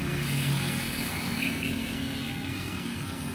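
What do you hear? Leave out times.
Passing road traffic.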